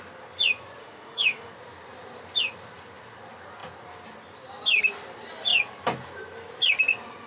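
Domestic canary giving short chirp calls that fall in pitch, about six of them at uneven gaps, some doubled. A single sharp click comes about six seconds in.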